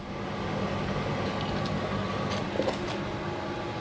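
A small motor running with a steady hum that starts abruptly at the very beginning, with a few faint clicks over it.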